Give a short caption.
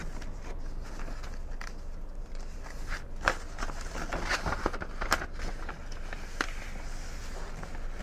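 Paper rustling and crinkling as sheets of old ledger and catalogue paper are folded, slid and pressed flat into a paper envelope.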